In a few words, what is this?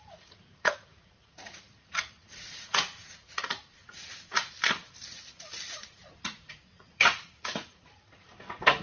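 knocking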